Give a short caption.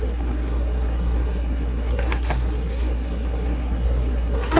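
Steady low hum and hiss of pots boiling on a gas stove.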